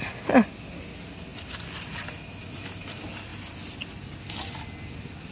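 Light clicks and rustling of hands handling parts on a lawn tractor engine, with one short, loud sound falling steeply in pitch less than half a second in.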